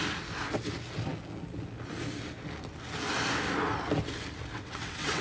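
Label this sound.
sponge squeezing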